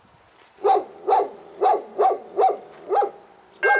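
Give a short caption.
A dog barks in quick runs of several barks.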